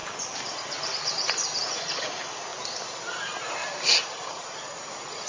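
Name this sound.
forest ambience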